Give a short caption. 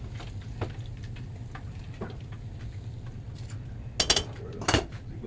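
Fish frying in a pot of hot oil, a steady faint crackle of small pops, as the fillet is lifted out with metal tongs.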